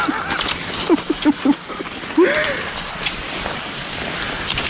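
Fischer cross-country skis sliding and scraping over snow, with a few sharp clicks from the ski poles being planted. Brief wordless vocal sounds from the skier come in a few times.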